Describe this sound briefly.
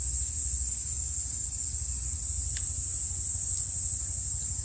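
Steady high-pitched hiss over a low background rumble.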